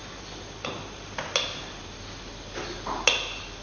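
A glass measuring cylinder clinking against the rim of a glass beaker as the last of the acid is poured out, then knocked down on the bench: several short, sharp glass clinks, the two loudest ringing briefly.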